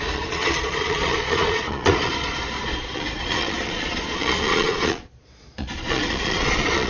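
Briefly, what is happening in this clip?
A small hand scraper scraping and rubbing along the edge of a glass tile mosaic, cleaning excess thinset off the border. Short separate strokes come first.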